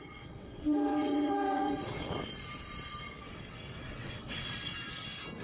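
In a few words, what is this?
train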